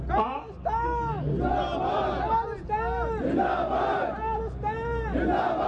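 Crowd of rally-goers shouting slogans together: short, loud shouts of many voices, each rising and falling in pitch, about two a second.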